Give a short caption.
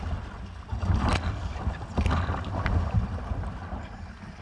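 River rapids rushing and splashing against a kayak as it runs white water.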